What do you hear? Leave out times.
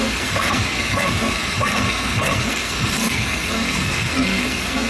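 3D printer running: a steady motor hum with irregular short ticks and brief chirps as the print head moves.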